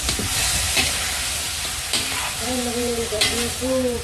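Chicken pieces sizzling in a metal wok over a wood fire while a metal spatula stirs them, being sautéed until their liquid cooks off. The spatula clanks sharply against the wok four times.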